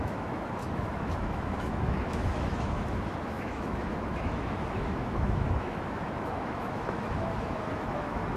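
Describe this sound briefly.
Outdoor ambience: a steady low rumble with a few faint short tones and light ticks scattered through it.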